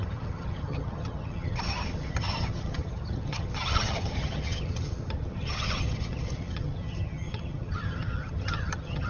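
Hosim 1:10 scale brushless RC truck running in several short bursts, with a mechanical whir from its drivetrain over a steady low rumble.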